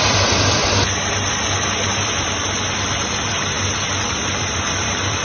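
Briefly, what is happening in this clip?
Masala of onion and tomato frying in a steel karahi with a steady sizzling hiss.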